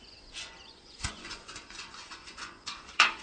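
A rusty sheet-metal plate being handled and tossed aside: a run of knocks, clicks and rustling, the loudest knock about three seconds in. Crickets chirp faintly and steadily underneath.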